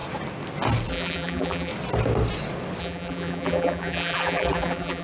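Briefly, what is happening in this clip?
Gloved hands handling small cardboard trading-card boxes.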